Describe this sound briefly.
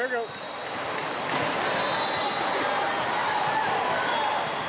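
Busy multi-court volleyball hall: a steady din of many voices and balls being hit and bouncing across the courts, cut by several short, high referee whistle blasts.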